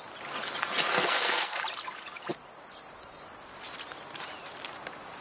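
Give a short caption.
Forest ambience.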